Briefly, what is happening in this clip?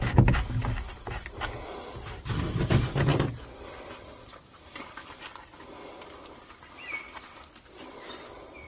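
Irregular clicks, clinks and rustles of a steel saw chain and gloved hands handling it as the chain is fitted back around a DeWalt 20V chainsaw's bar and sprocket.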